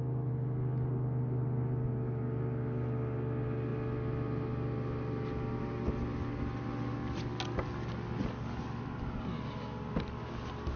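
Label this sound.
boat motor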